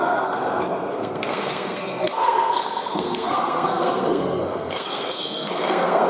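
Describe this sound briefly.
A pelota ball being struck and smacking off the walls and floor of an indoor court, a series of sharp impacts echoing in the hall.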